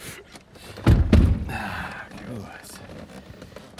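A car door of a 2008 Maserati GranTurismo shutting with one heavy, deep thud about a second in.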